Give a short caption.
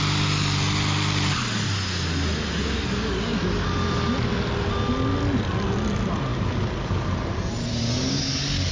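Engines running loud and steady. A compact track loader's diesel works close by, its pitch stepping up and down as it grooms the dirt.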